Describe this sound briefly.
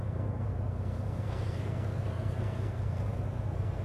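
Fishing boat's engine running steadily, a deep even hum, with wind and water noise over it.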